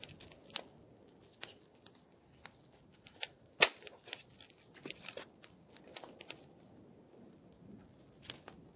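Irregular sharp snaps and crackles, one much louder about three and a half seconds in, from frozen leaf litter and stiff tent fabric being handled at the foot of a canvas tent.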